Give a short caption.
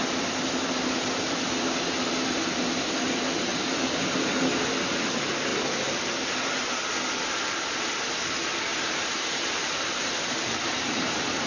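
Several Märklin H0 model trains running on the layout's metal track: a steady whir of small electric motors and wheels over the rails, with a constant hiss.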